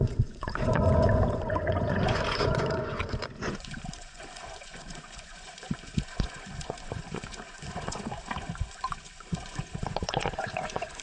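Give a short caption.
Underwater sound picked up inside a camera housing.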